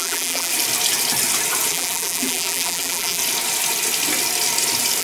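Bathroom sink tap running steadily into the basin while alum is rinsed off the face and neck after a shave.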